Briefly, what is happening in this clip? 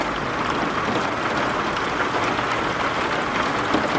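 Steady rain falling: a soft, even hiss with no breaks.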